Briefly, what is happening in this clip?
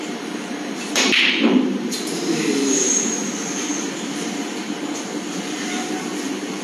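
Steady, loud background noise in a hall, a constant hiss and rumble.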